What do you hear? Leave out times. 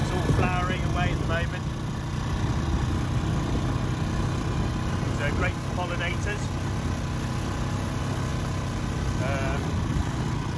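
Engine of a small farm vehicle running steadily as it moves slowly across a field.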